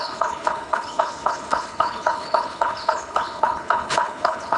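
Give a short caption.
Long-tailed tits (Hokkaido race, shima-enaga) giving thin, high-pitched, short contact calls, scattered and faint.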